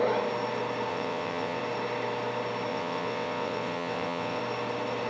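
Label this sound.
metal lathe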